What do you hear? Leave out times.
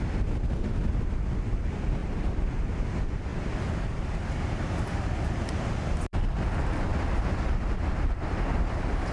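Heavy winter-storm surf breaking and washing over a rocky shore, mixed with strong wind buffeting the microphone, steady throughout.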